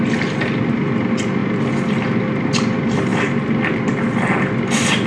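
A person drinking cola from a can, with a few soft swallowing sounds over a steady low room hum.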